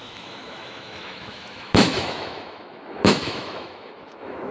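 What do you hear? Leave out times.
Twin burst firework rocket launching with a loud rushing whoosh.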